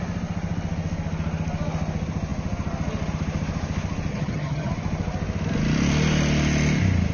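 Street traffic with an engine running steadily close by. About five and a half seconds in, a motorcycle passes close. It is louder for about a second and a half and drops in pitch as it goes by.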